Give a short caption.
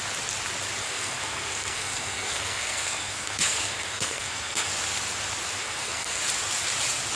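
Steady rain falling, an even hiss.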